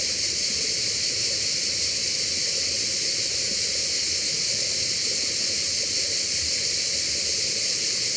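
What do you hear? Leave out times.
Steady, unchanging rush of flowing river water.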